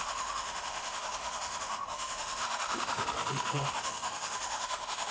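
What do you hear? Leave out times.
Spirit box radio scanning through stations: a steady hiss of static that pulses rapidly as it sweeps.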